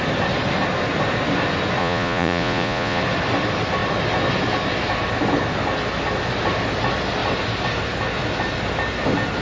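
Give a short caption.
Railroad locomotive sound.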